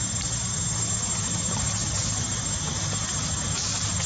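Steady high-pitched insect drone over a low, even rumble, with a few faint ticks.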